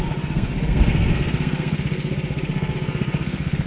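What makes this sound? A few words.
walk-behind tractor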